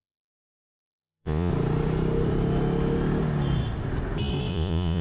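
Silent for about the first second and a half, then a motorcycle runs steadily, its single-cylinder engine making a low drone with road and traffic noise. A high steady tone joins near the end.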